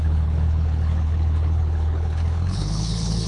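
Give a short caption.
A 4x4's engine running as it drives along a dirt track.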